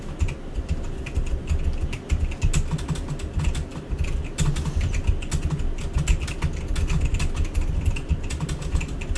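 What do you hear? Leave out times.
Rapid, irregular clicking and tapping, with low thumps underneath.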